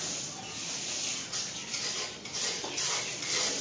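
Paint roller being rolled over a painted wall in repeated strokes, a soft hissing swish that swells and fades with each pass.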